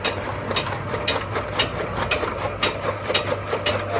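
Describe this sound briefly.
Chaff cutter (toka) chopping green fodder.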